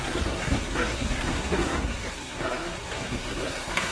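Mountain bike rolling fast over a rough dirt trail, heard from a chest-mounted camera: tyre noise, chain and frame rattle, and wind hiss on the microphone. A steady low rumble comes in near the end.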